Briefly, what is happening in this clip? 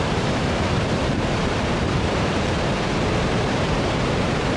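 Steady rushing of a swollen, fast-flowing river in flood, with turbulent whitewater churning along the bank.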